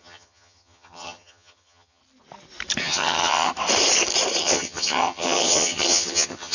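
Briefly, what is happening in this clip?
Loud eating sounds, slurping and chewing a mouthful of spicy food with rice from a bowl, with chopsticks clicking on the bowl.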